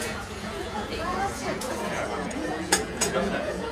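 Café ambience: low chatter of other diners with tableware clinking, and one sharp clink of a dish or glass about three seconds in.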